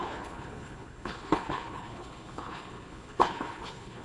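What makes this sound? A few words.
tennis ball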